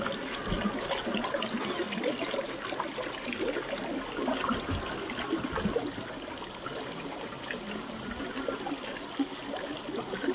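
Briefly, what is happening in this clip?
Shallow river water trickling and running over rocks.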